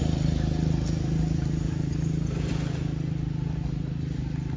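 A motor engine running with a steady low hum that slowly grows fainter.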